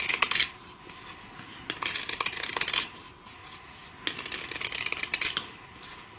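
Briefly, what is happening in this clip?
Hand tools cutting dry birch wood.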